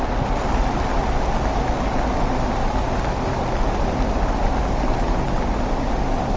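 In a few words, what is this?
barred owl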